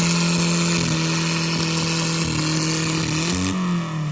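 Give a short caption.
Mini mod pulling tractor engine held at high revs while dragging a weight-transfer sled.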